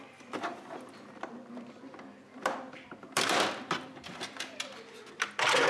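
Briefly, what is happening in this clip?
Plastic housing panels of a Krups espresso machine being pried and pulled off: a string of sharp clicks and snaps from the clips.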